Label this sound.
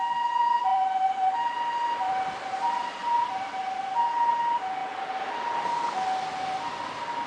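ambulance siren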